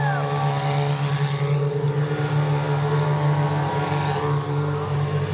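FIA Formula 3 cars' Mecachrome 3.4-litre V6 engines idling at a steady low pitch as the cars roll slowly by.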